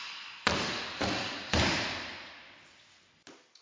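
Three heavy punches landing on leather focus mitts about half a second apart: a three-punch combination. A short rushing sound comes just before the first hit, and each hit rings out in a long echoing fade.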